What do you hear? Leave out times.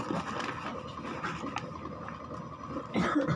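Hand-work noises against a plastered wall: scattered rustling and scraping.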